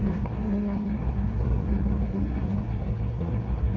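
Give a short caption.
An engine running steadily: a low, even drone with a fine regular throb.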